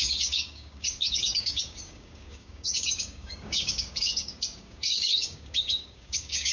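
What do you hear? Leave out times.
A flock of lovebirds chattering.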